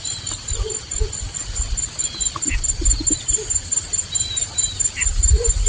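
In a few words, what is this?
birds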